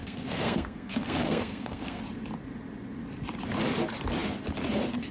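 Cardboard diecast box being handled and turned by hand, its sides scraping and rustling against the hands and the table in a few short scrapes, the loudest about a second in.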